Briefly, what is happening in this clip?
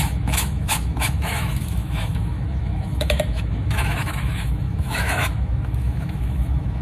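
Plastic handling noise as lotion is transferred from a plastic tub into a plastic piping bag: a quick run of crinkles and scrapes.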